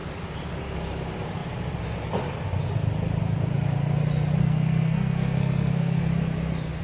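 Low engine rumble of a passing motor vehicle, growing louder about three seconds in and dying down near the end.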